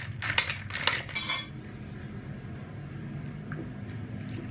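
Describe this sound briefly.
Dishes and cutlery clinking and clattering.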